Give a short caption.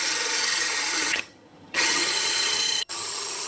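A drill spinning a Sharppog grinding attachment against a blunt multitool blade, grinding new teeth into it: a steady whir with a grinding hiss.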